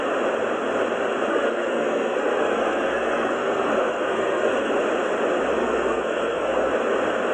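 Cumbre Vieja volcano on La Palma erupting: a steady, even rushing noise with no separate blasts.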